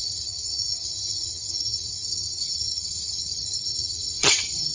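A single sharp gunshot about four and a half seconds in, over night insects chirping steadily about once a second.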